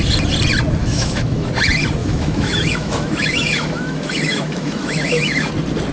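Spinning reel being cranked to bring in a hooked fish that is pulling against the rod, over steady wind and water noise. Short high chirps come about once a second.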